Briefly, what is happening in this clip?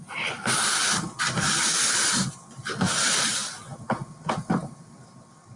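Tablet in a rotating folio case being handled and turned around on a table: a few light taps.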